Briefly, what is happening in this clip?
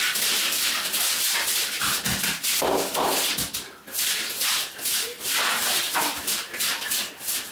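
Stiff-bristled broom scrubbing and sweeping a wet ceramic tile floor in quick, repeated strokes, pushing the water toward the drain.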